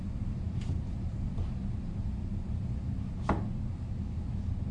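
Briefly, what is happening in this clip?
Large kitchen knife cutting through raw squash and knocking on the cutting board.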